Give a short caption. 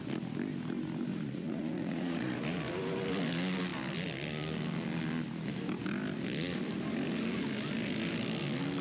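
Several racing ATV engines revving hard, their pitch rising and falling over one another as the quads race around a motocross track.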